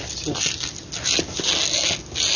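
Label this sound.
stretch film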